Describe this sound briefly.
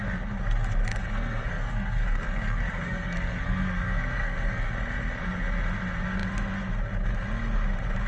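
Speedcar engine at racing speed, heard close up from an onboard camera behind the driver. It runs loud and continuously.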